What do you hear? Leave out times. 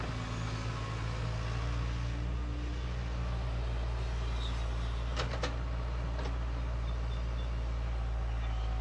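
Hydraulic excavator's diesel engine running steadily while it digs, with a few short knocks from the working machine.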